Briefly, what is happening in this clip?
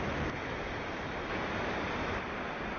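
Waterfalls and cascades over travertine ledges: a loud, steady rush of falling water, its level shifting abruptly several times.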